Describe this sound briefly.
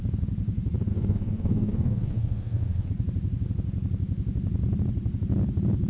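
Honda 420 ATV's single-cylinder engine running steadily at low revs, loud and close as the quad turns on a dirt trail.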